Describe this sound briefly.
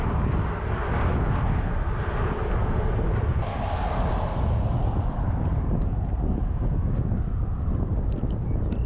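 Wind rushing over the bike-mounted camera's microphone and tyre noise while cycling along a highway, the sound shifting abruptly a few times.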